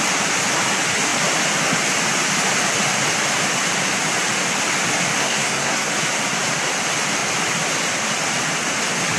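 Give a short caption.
Steady rain falling, an even, unbroken rush of noise.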